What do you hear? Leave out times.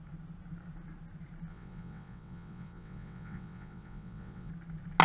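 Off-road 4x4's engine running steadily at low speed as it crawls along a rough lane.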